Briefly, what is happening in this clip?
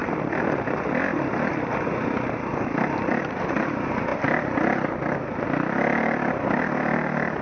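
Dirt bike engine running under changing throttle, its pitch rising and falling as the bike rides along a dirt single-track.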